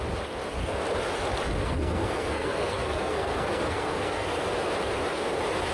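Small waves breaking and washing through shallow water at the shoreline, a steady rush of surf, with wind buffeting the microphone.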